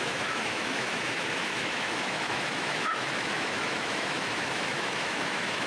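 Steady rush of a rocky river's water running over stones. A dog gives a short bark about three seconds in.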